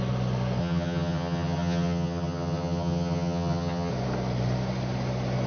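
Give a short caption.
Case 580 backhoe loader's diesel engine working under load as it tows a loaded dump truck through deep mud. The engine note changes pitch several times.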